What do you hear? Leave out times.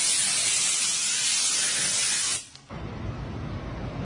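Handheld car-drying blower blasting air over a wheel: a loud, steady rush of air with a faint whine.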